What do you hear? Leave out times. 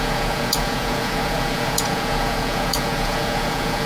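Computer mouse clicking.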